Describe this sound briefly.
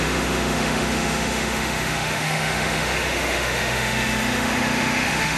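Steady drone of small engines running.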